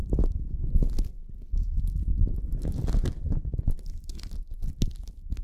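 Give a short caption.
Clear plastic cling wrap being crumpled and squeezed by hand right up against the microphones. It makes an irregular stream of crinkly crackles over a deep, muffled rumble, starting after a brief pause.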